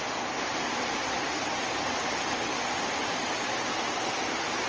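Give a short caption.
Heavy rain pouring down steadily, an even, unbroken rush of water.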